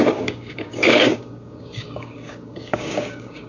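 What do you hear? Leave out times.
Metal spoon scraping thick almond butter off the sides of a plastic food-processor bowl.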